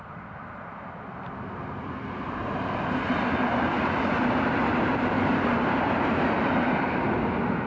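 An EN57 electric multiple unit passing at speed: the noise of its wheels on the rails grows as it approaches, stays loudest for about four seconds while the cars go by, and begins to fade near the end.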